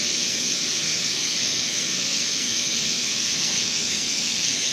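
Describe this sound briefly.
Steel wire drawing machine running: a steady loud hiss and whir with a low hum underneath.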